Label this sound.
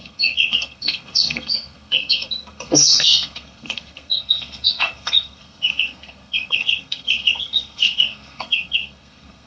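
chick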